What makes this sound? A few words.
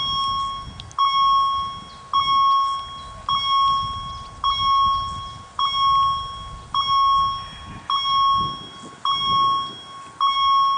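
crossing bell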